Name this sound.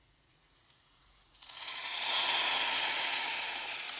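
tempering sizzle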